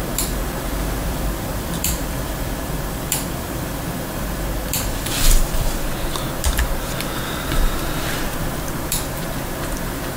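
Computer keyboard keys and mouse buttons clicking one at a time, roughly a second apart, while Blender shortcuts are used to scale and move an object. A low thump comes about five and a half seconds in and a longer low rustle about eight seconds in.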